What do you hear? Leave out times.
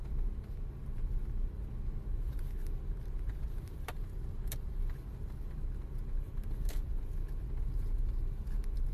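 Car driving slowly along a snowy unpaved road, heard from inside the cabin: a steady low rumble of engine and tyres, with a few sharp clicks.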